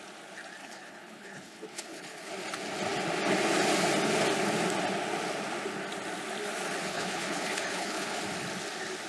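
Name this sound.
ocean waves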